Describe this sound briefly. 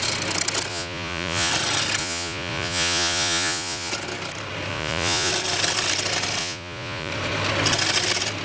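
Wood lathe turning a bird cherry blank, a gouge cutting in long passes with short breaks between them over the low, steady hum of the lathe motor.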